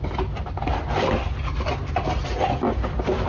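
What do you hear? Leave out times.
Cardboard box being opened and handled: irregular scraping and rustling of the cardboard flaps, with scattered light knocks and taps as the contents are moved.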